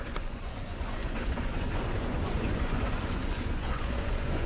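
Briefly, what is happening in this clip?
Wind rumbling over an action camera's microphone as a mountain bike rolls fast down a loose, sandy dirt and grass slope, with steady tyre and bike rattle underneath.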